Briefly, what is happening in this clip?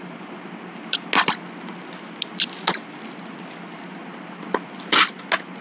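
Clear plastic shrink wrap being peeled off a trading-card hobby box, crackling in short, sharp, irregular snaps.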